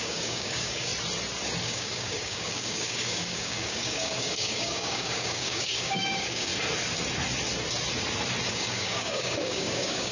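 Steady rain, with water pouring and dripping off a corrugated roof edge; a few sharper drips or splashes stand out in the middle and near the end.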